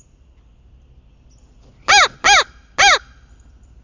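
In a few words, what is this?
crow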